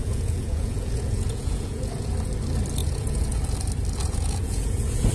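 Just-boiled water poured from a steel saucepan into an instant noodle cup, a steady pouring and splashing as the cup fills, with one short knock near the end.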